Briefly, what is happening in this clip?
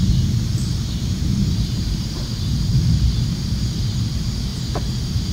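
Steady high-pitched insect chorus over a low rumble that slowly dies away, distant thunder rolling off.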